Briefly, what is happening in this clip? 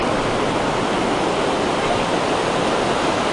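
Ocean surf breaking and washing up the sand in a steady rush.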